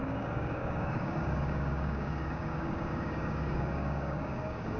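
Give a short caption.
Detroit Diesel Series 50 8.5-litre four-cylinder diesel engine of a 2002 New Flyer D40LF transit bus running while the bus is under way, recorded close to the engine.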